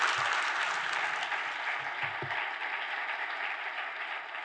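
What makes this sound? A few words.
audience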